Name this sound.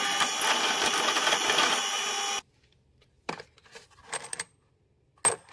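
drill press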